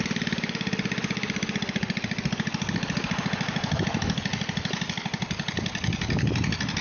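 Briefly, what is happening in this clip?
Racing lawn mower's 13.5 hp Briggs & Stratton engine running hard, its pitch rising and falling as it accelerates and backs off through turns.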